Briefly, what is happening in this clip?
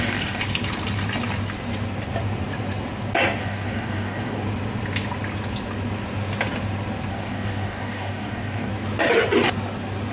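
Saucepan of boiled vegetables being drained: hot cooking water pours from under the glass lid into a stainless steel sink, with several sharp clanks of the metal pot and lid.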